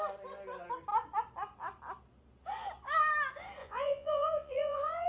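Women laughing hard: a quick run of short laughs, then higher, drawn-out squealing laughter in the second half.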